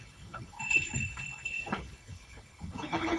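One faint, drawn-out sheep bleat near the end, after a couple of seconds of very quiet scattered sounds.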